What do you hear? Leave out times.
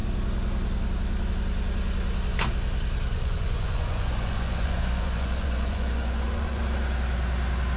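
Mercedes G63's twin-turbo 5.5-litre V8 idling steadily.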